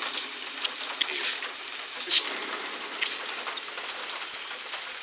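Steady rain falling, an even hiss with a few short sharp drip sounds scattered through it, the loudest about two seconds in.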